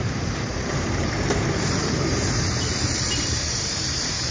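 Mitsubishi Mirage's engine idling steadily under the open hood, with the air-conditioning compressor switched off.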